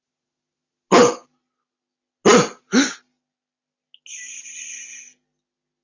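A man's voice in free vocal improvisation: three short, loud, cough-like barks, each falling in pitch, the last two close together. About three and a half seconds in comes a quieter breathy hiss lasting about a second.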